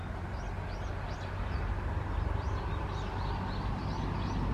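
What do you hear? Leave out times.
Outdoor ambience: a steady low rumble like distant road traffic, with faint small-bird chirps. The background changes abruptly several times where the footage is cut.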